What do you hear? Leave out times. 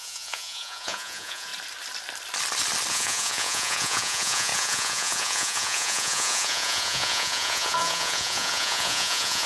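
Chicken drumsticks frying in hot oil in a stainless steel pot, sizzling, with a spatula scraping and turning them.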